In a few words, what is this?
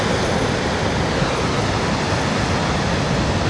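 ambient noise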